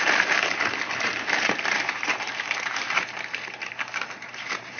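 Clear plastic parts bag crinkling and rustling as hands open it and handle the small parts inside, a continuous crackle of many small clicks.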